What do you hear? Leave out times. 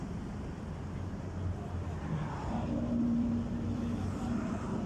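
Sany SY215C crawler excavator's diesel engine running as the machine travels on its tracks.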